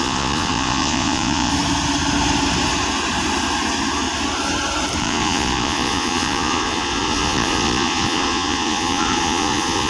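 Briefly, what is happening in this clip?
Tractor-powered wheat thresher running at working speed: a loud, steady mechanical drone with a steady whine layered over it.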